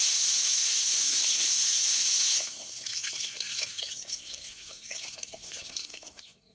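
Small shellfish sizzling hard in a hot wok; about two seconds in, the sizzle cuts off suddenly as a milky liquid is poured in, leaving faint crackling and bubbling.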